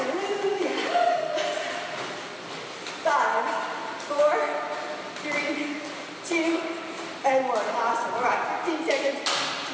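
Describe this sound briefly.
Speech: a person talking, with the short, broken phrases of a voice.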